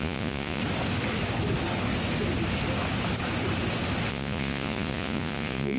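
Steady rushing noise of splashing pond water, with a voice speaking briefly near the end.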